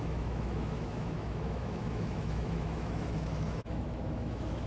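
HO scale Bachmann PCC trolley rail bus running on the layout track: a steady, noisy whir of its small motor and gears with the wheels rolling on the rails, still a little noisy. The sound breaks off for an instant nearly four seconds in.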